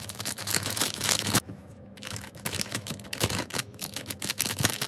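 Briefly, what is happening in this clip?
Foil-lined plastic Lego minifigure blind-bag packet crinkling and tearing as it is opened and rummaged by hand, with two short pauses.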